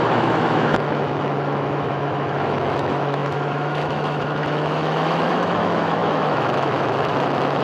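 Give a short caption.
Snowmobile engine running at a steady cruising speed, heard from the sled it is towing, with a constant rushing noise of travel over snow.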